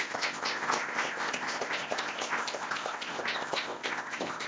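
A small gathering of people applauding, many hands clapping together.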